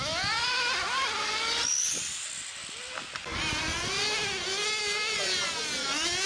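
Whine of 1/10-scale electric RC touring cars' brushless motors as several cars lap the track. The pitch rises and falls as they accelerate, brake and pass, with one sharp falling sweep about one and a half seconds in as a car goes by close.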